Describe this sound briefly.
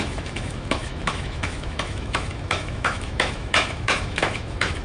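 A deck of tarot cards being shuffled from hand to hand.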